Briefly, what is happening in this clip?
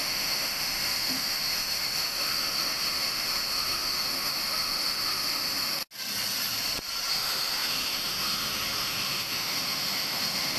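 Large vertical band sawmill running, its blade cutting through a dry wooden log with a steady high hiss.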